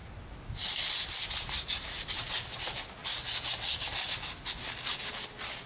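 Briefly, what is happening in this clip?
Gloved hands rubbing and scrubbing the rusty metal tube of an antique lighter during acid rust cleaning.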